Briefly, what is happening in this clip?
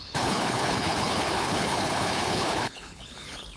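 Outdoor forest ambience while walking a dirt path: birds chirping and footsteps.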